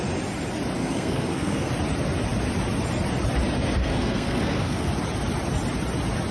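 Floodwater of a swollen, muddy river rushing past: a loud, steady rush of churning water.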